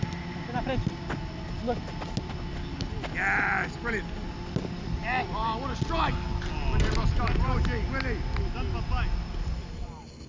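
Footballs being kicked in a shooting drill: several sharp thuds of boot on ball and ball on keeper or goal, the loudest about halfway through. Shouting voices come in between the kicks.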